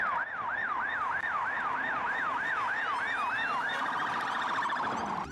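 Police car siren wailing in a fast yelp, sweeping up and down about three times a second, then switching about four seconds in to a much faster warble before cutting off.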